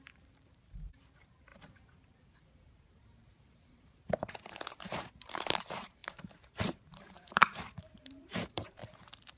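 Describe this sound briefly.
Hands squeezing, pressing and stretching thick slime, making dense runs of crackling and popping clicks, with two short pauses between clips.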